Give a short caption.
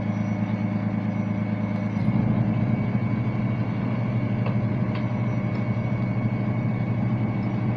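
Tow truck engine running steadily while the car is winched onto it, its tone shifting a few times.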